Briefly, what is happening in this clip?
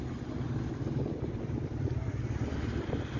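Classic Minis driving slowly past one after another, their small four-cylinder engines running at low revs.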